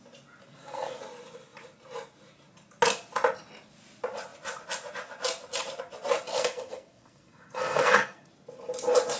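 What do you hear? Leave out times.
Worn teak-pattern plywood veneer being scraped and peeled off the face of a kitchen cabinet door.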